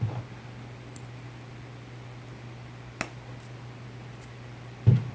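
Small plastic Playmobil figure parts being handled and fitted together: soft low thumps just after the start, one sharp plastic click in the middle as the bow goes into the figure's hand, and a louder double thump about four and a half seconds in as the violin is fitted. A faint steady low hum runs under it.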